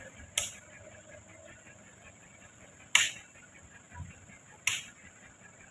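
Three faint, sharp clicks about two seconds apart, over a faint steady high hiss.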